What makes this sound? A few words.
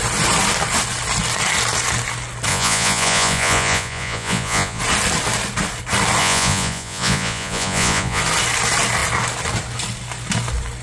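bubble wrap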